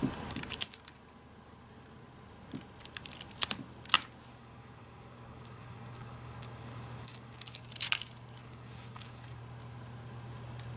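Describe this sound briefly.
Small handling sounds: scattered light clicks, scrapes and crinkles of plastic film as a metal piping tip presses rounds out of a thin chocolate sheet on its plastic backing.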